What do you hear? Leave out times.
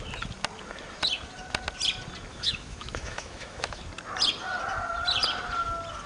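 Small birds chirping repeatedly.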